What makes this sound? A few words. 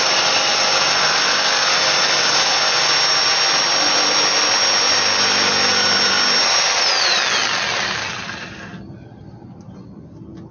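jigsaw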